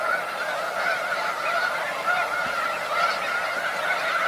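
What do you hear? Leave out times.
A large flock of snow geese honking continuously, a dense chorus of many overlapping calls with no pauses.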